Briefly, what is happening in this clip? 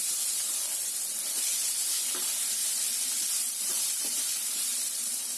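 Eggplant cubes frying in hot oil in a non-stick pan.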